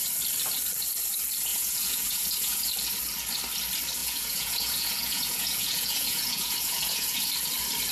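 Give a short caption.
Diced chicken sizzling in oil in a frying pan.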